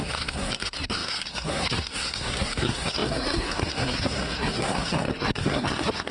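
Wind buffeting the microphone, mixed with irregular crumpling and scuffing of sailcloth and handling against the camera as the spinnaker is gathered in.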